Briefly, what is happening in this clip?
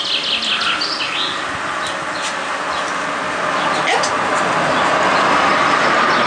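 Small birds chirping in quick repeated trills in the background.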